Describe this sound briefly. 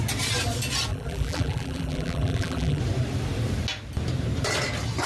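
Food sizzling and steaming on a large flat steel griddle (tawa).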